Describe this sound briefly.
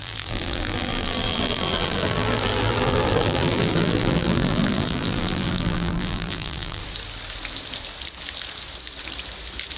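Heavy rain falling steadily.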